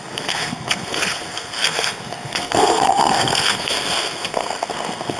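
Touring skis sliding and scraping through crusty, granular snow, with irregular sharp clicks and knocks from the TLT boots in their tech bindings as each ski steps forward. The loudest knock, with a short squeak, comes about two and a half seconds in.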